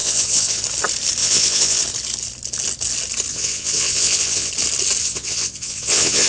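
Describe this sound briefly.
Thin clear plastic packaging bag crinkling and rustling as it is handled and pulled open, with a few sharp crackles along the way.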